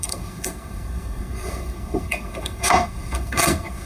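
A few light metallic clicks and taps of a hex key and bolt being fitted into a steel ball screw end bearing block, with two louder knocks about three seconds in and half a second later.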